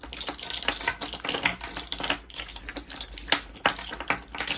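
Irregular light clicking and clinking of a chunky statement necklace, gold-tone metal settings and cabochon pieces knocking against each other and the tabletop as it is pushed and rearranged to lie straight.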